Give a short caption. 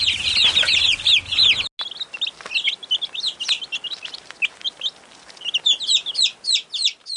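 Chicks peeping.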